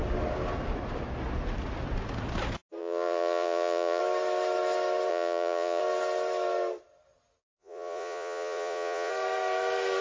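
A steam locomotive's chime whistle blown in two long blasts of about four seconds each, several notes sounding together, with a short gap between. Before them a train whistle sounds over a heavy low rumble, cutting off suddenly about two and a half seconds in.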